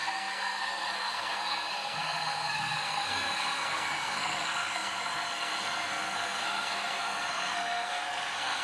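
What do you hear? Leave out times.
H0-scale Piko model locomotives running on the layout: a steady whine of small electric motors, several tones drifting slightly in pitch over a hiss of wheels on track.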